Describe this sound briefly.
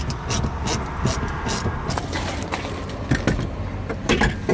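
Clicks, knocks and rustling as car seats and seat-belt hardware are handled and worked loose.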